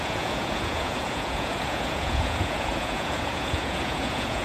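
Steady rushing of flowing water, an even hiss with no breaks or changes.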